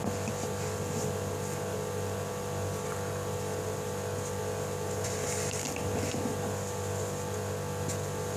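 Steady electrical hum with a few faint crunches and clicks of damp baking soda being squeezed and crumbled by hand, the sharpest about a third of half a second in and a small cluster around five and a half seconds in.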